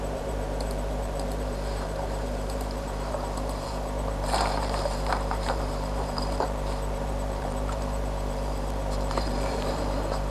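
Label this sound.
packaging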